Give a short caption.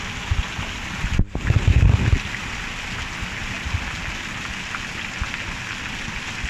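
Mountain waterfall rushing: a steady hiss of falling water.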